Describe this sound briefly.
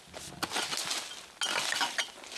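A hand hoe digging into soil and roots.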